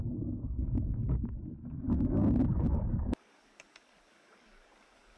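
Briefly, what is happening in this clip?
Water splashing and churning over a kayak-mounted camera as the kayak capsizes and the camera goes under: a loud, low rumbling slosh with scattered knocks.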